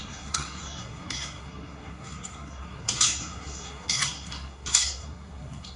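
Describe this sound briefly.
Metal spoon scraping and clinking against a ceramic plate while someone eats, in irregular light clicks with a few louder clinks.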